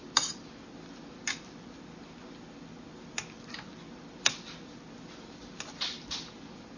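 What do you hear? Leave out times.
A person eating cheesy spaghetti and salad.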